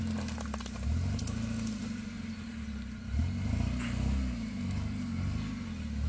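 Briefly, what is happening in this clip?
First-generation Suzuki Vitara's engine revving up and down repeatedly as the 4x4 works through mud and shallow water.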